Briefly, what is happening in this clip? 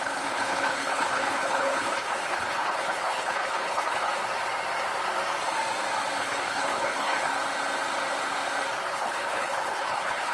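Annular cutter plunging through 1-inch-thick steel flat bar on a vertical milling machine: steady machine and cutting noise with a rattling, grinding edge.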